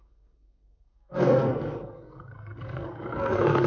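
A loud, drawn-out animal roar or yowl starting about a second in, easing off and then swelling again near the end.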